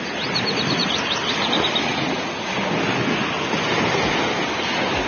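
Small waves washing steadily onto a pebble river shore, an even rush of water with wind buffeting the microphone.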